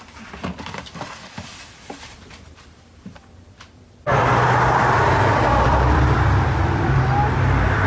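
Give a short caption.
Light taps and rustling from a hand handling cardboard cartons of small seltzer cans.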